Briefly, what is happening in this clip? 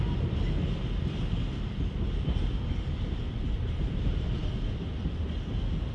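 Empty coil-carrier freight wagons rolling over rail joints and points: a low rumble and a run of wheel clicks, with a steady high wheel squeal, all fading slowly as the train moves away.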